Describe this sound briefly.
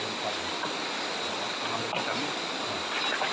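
Fishing net being hauled by hand into a small boat.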